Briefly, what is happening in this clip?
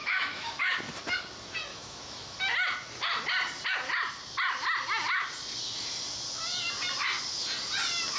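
Seven-week-old toy schnauzer puppies yapping in play, in quick runs of high-pitched barks with short pauses between runs.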